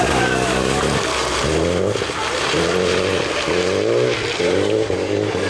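Renault Clio rally car's engine revving hard as it accelerates, its pitch climbing and dropping about once a second.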